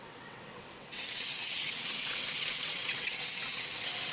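Tap water running into a sink basin, switched on abruptly about half a second in and flowing steadily, with a few light splashes.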